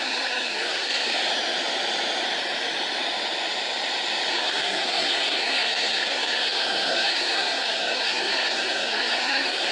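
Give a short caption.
Flash-flood water rushing through a narrow rock canyon, a steady dense rushing noise with no break.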